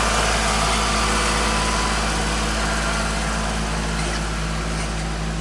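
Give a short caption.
Kubota compact tractor's diesel engine running steadily.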